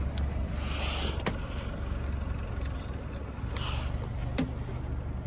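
Two sharp clicks a few seconds apart as a paint thickness gauge's probe is pressed against the car's painted rear bumper, over a steady low rumble.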